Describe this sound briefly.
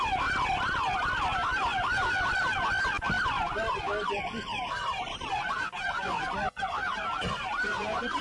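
Police car siren.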